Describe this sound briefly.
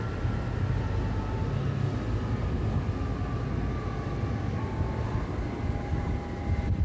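Jet engines of a parked Boeing 737 winding down after arrival: several whining tones slowly falling in pitch over a steady roar.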